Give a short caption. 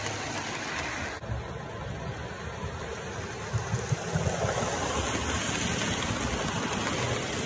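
Model trains running on the layout track: a steady whirring and rolling noise from the locomotive motors and the wheels on the rails. It jumps in loudness at several sudden cuts.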